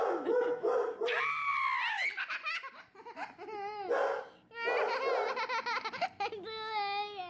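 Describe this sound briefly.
A young child laughing loudly and shrieking in high, wavering bursts.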